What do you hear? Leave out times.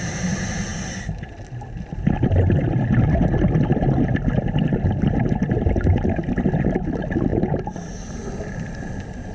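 Scuba diver breathing through a regulator underwater.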